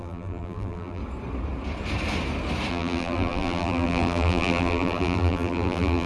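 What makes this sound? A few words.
funicular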